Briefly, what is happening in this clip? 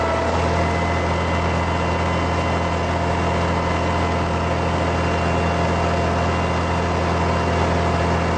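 A passenger boat's engine running with a steady low drone.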